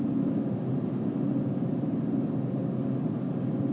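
Steady road noise inside a pickup truck's cabin at highway speed: an even low rumble of tyres and engine that does not change.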